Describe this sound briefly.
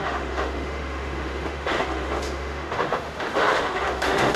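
Atlas Copco HB 4200 hydraulic breaker on a CAT 345B excavator hammering into soft-to-medium-hard limestone, a rapid run of blows with a few short pauses. The excavator's diesel engine runs steadily underneath.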